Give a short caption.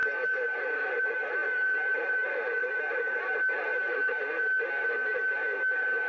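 President HR2610 radio receiving a distant station.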